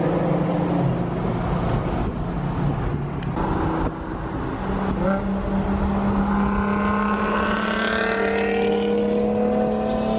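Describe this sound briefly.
Cars driving at highway speed: a steady engine drone over road and wind noise, heard from a moving car.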